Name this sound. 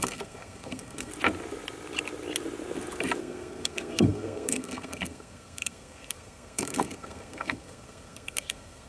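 pistol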